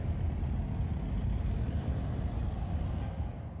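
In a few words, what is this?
traffic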